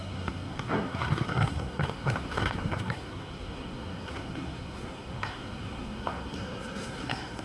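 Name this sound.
tools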